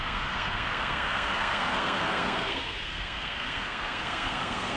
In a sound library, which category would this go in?
Sound effects > Vehicles